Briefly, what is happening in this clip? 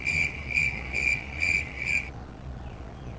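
Cricket chirping.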